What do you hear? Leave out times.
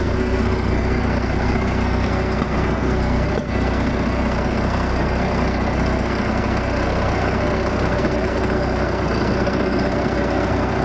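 International DT466 inline-six diesel engine of a 1988 International S1900 truck idling steadily.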